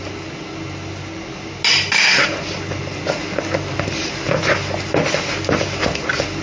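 A metal spoon knocks sharply twice against a mixing bowl, then soft irregular knocks and thuds as sticky dough is worked and pressed by hand in the bowl.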